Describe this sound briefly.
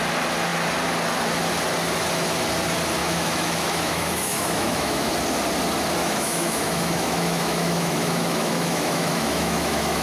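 PDQ ProTouch Tandem car wash running: high-pressure water spraying against the SUV's sides and wheels and spinning foam brushes, over a steady hum from the wash machinery. The noise stays loud and even throughout.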